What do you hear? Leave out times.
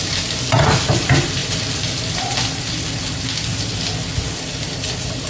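Zucchini, onion and meat sizzling in oil in a nonstick frying pan.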